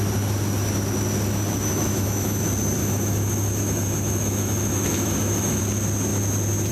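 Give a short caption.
Cabin drone of a DHC-8 Q400's Pratt & Whitney PW150A turboprops and six-bladed propellers.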